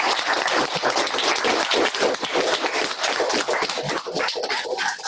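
An audience applauding, many hands clapping at once, cutting off just before the end.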